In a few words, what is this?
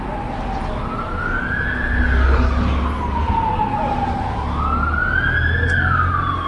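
siren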